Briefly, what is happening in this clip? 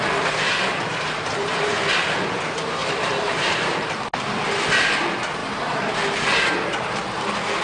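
Snack food packing machine with a multihead weigher running steadily.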